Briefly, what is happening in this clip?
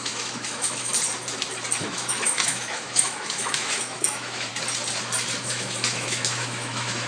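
Dogs moving about on a hard floor, their claws making irregular light clicks and taps, over a faint steady hum.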